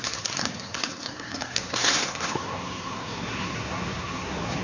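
Plastic bread bag rustling and crinkling as sliced bread is taken out, with a few light clicks. A low steady hum sets in about three seconds in.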